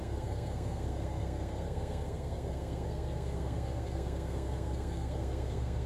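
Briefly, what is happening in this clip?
JR Shikoku 2000-series diesel railcar idling at a standstill: a steady low engine rumble.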